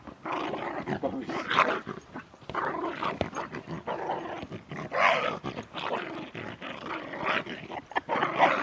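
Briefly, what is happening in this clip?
West Highland white terrier growling and yapping almost without pause as it tussles with a ball in play.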